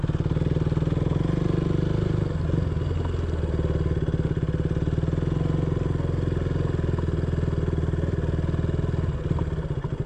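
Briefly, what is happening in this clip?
KTM Duke single-cylinder motorcycle engine ridden slowly at low revs.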